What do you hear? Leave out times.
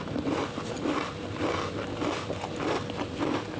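Close-miked biting and crunchy chewing of an Oreo ice cream dessert with cookie pieces.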